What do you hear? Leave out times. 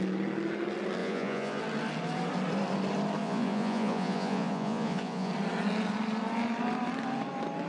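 A pack of GT race cars accelerating out of a corner, several engines overlapping, each climbing in pitch and dropping back as it shifts up through the gears.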